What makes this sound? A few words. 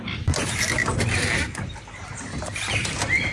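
animal call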